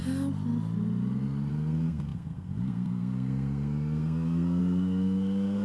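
Motorcycle engine accelerating away from a standstill, heard from the rider's seat: the pitch climbs through first gear, drops at an upshift about two seconds in, then climbs steadily again in the next gear.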